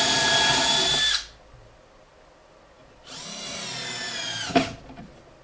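A cordless drill runs steadily at high speed, boring a pilot hole through a drawer slide's mounting hole into the drawer box, and stops about a second in. About two seconds later a second, quieter drill run lasts about a second and a half and ends with a click.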